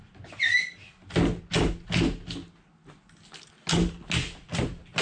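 Sharp knocks and thuds of a hand tool struck and levered against a wooden shipping crate to pry its lid open: one near the start, three in quick succession, then four more, with a short squeak about half a second in.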